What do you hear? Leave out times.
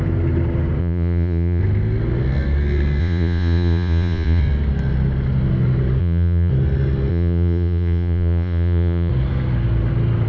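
Can-Am Maverick X3 side-by-side's engine running at a fairly steady speed, heard from on board.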